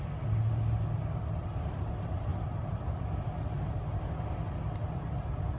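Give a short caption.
Car interior while driving: a steady engine hum and tyre rumble.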